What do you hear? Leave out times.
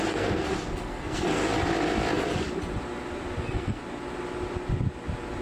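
Industrial twin-needle flatbed coverstitch sewing machine stitching knit fabric.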